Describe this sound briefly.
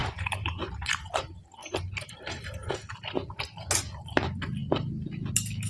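Close-up eating sounds: wet chewing and crunching as rice noodles in curry are eaten with raw vegetables.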